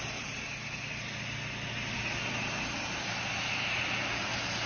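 Spray gun on a low-pressure, high-volume rinse, water hissing steadily as the spray hits a stucco wall, with an engine running steadily underneath.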